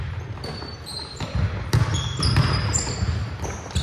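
Basketball players' sneakers squeaking on a hardwood gym floor, with a basketball thumping on the court; sharp thumps come about two seconds in and again just after.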